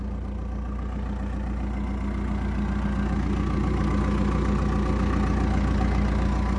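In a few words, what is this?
backhoe engine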